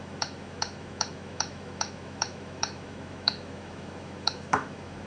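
Key clicks from typing a password on the Garmin zūmo XT2's touchscreen keyboard. About ten evenly spaced clicks come at roughly two and a half a second, then two slower ones, and a louder, duller tap about four and a half seconds in.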